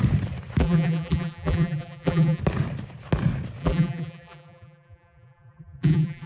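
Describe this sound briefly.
A 500-gram, 20-shot consumer firework cake firing a string of sharp shots, each trailing off with an echo.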